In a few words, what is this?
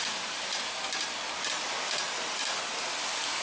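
brake adjuster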